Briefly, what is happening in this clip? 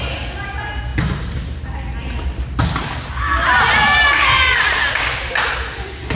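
A volleyball being played back and forth in a rally: a dozen or so sharp, irregularly spaced smacks of the ball, echoing in a large gymnasium.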